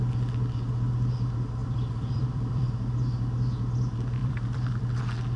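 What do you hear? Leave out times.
2004 Chevy Silverado's 4.8 L V8 idling steadily through a single Borla XR-1 muffler, heard at the tailpipe as a low, even exhaust note.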